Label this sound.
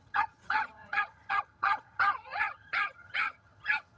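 dog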